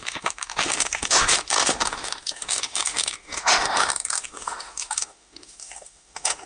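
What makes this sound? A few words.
plastic packaging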